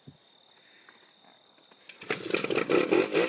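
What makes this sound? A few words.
dirt bike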